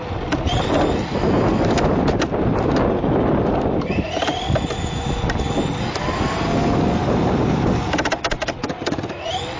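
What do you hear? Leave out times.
Tamiya TA-05 IFS RC car's 540 electric motor and drivetrain, heard from a camera mounted on the car. The motor's whine rises in pitch again and again as the car accelerates, over a loud rushing noise of the tyres rolling on the court surface.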